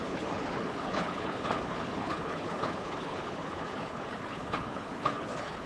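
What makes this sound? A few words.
diesel locomotive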